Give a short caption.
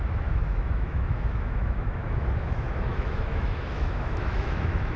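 Outdoor ambience dominated by low engine noise.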